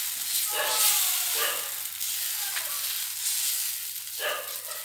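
Tapioca adai batter sizzling on a hot cast-iron tawa with a steady hiss, as a steel ladle spreads it across the pan.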